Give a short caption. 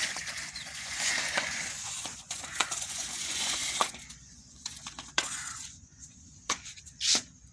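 A long wooden stick scraping and knocking on a concrete floor against a plastic baby walker as the walker is shoved about on its small wheels: irregular clicks, knocks and rough scraping.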